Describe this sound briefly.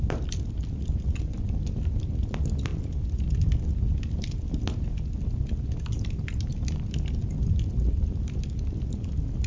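Logs burning in a brick fireplace.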